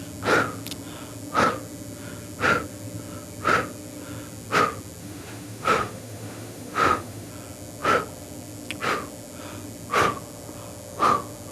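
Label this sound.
breathing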